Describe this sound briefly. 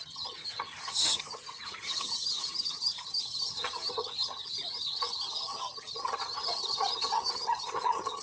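A flock of 16-day-old ducklings peeping together in a steady high chatter, with wing flapping and scuffling among them.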